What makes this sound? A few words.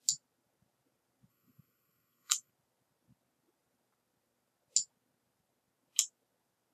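computer mouse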